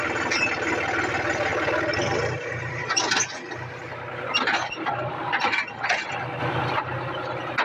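John Deere 5050D tractor's three-cylinder diesel engine running steadily, heard from the driver's seat. From about three seconds in, a series of sharp clanks and rattles sounds over the engine.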